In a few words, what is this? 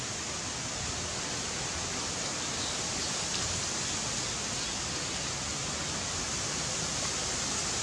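outdoor ambience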